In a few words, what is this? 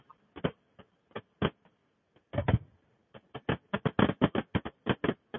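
clicking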